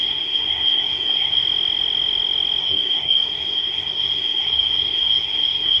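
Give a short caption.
Night chorus of frogs and insects at a watering hole, merging into one steady, unbroken high-pitched tone. Short chirps come and go over it.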